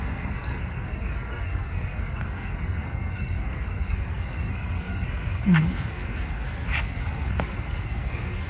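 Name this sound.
cricket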